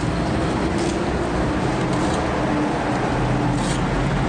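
Steady street traffic noise with a faint vehicle hum, and two brief high scraping hisses, the second near the end.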